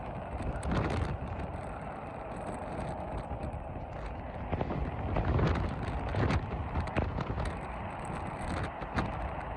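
Heavy multi-lane freeway traffic: a steady rush of tyres and engines, swelling as trucks and cars pass, loudest about five seconds in and again near the end.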